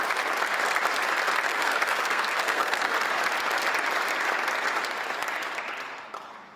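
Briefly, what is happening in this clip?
Audience applauding.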